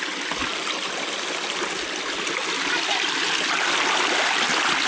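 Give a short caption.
A steady rush of running water that grows gradually louder.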